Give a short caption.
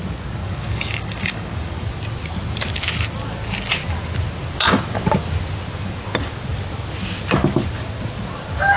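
A kitchen knife knocking on a wooden chopping board as a carrot and an onion are cut.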